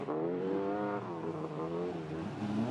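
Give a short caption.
Lada saloon race cars' four-cylinder engines revving hard as they slide through dirt-track corners, several cars in turn, the engine pitch climbing and dropping over and over with the throttle and gear changes.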